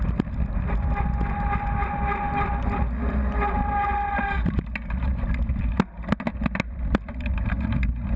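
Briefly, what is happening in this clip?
Mountain bike descending a gravel forest road, heard from a handlebar-mounted camera: a steady deep rumble of wind buffeting the microphone and knobby tyres on loose gravel, with scattered rattles and clicks.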